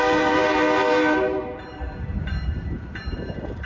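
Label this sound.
freight train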